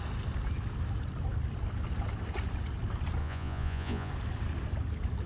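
Steady low rumble of wind on the phone's microphone over the wash of water against breakwater rocks, with a few faint clicks near the middle.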